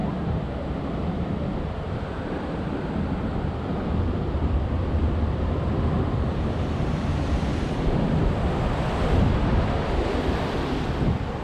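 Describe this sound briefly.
Rushing, churning water of a river rapids ride flowing around the raft, with wind buffeting the microphone.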